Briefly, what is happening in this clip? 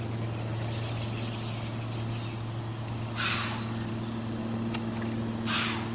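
A steady low hum runs throughout.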